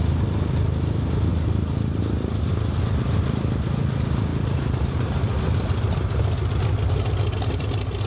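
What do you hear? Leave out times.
The Vought F4U-5N Corsair's Pratt & Whitney R-2800 eighteen-cylinder radial engine running steadily at low taxi power, loud and unbroken, with the propeller turning.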